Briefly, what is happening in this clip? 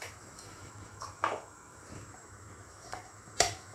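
Sparse light clicks and knocks of a plastic chopper bowl and silicone spatula as ground spice paste is scraped and tapped out of the bowl.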